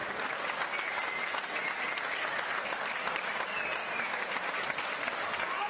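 Audience applauding steadily, a dense even clapping, with a few brief high whistles over it. A held tone comes in near the end.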